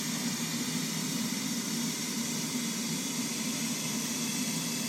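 Steady hiss with a low hum underneath, unchanging throughout, with no distinct events.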